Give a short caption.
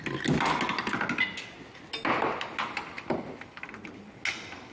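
Plastic wiring-harness connectors being handled and plugged into the engine's round injector connector: irregular sharp clicks and knocks.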